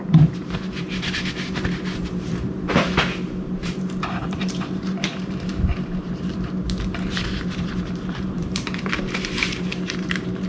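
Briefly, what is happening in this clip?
Dry nori sheet handled and folded by hand around a sushi hand roll: faint crinkling and rustling.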